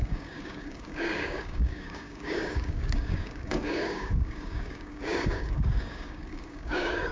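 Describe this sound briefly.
A cyclist breathing hard while pedalling up a steep climb.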